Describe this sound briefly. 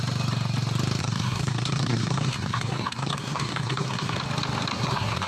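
Engine of a homemade circular sawmill running.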